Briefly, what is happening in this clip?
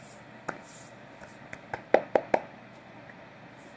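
Hands brushing and rubbing against each other.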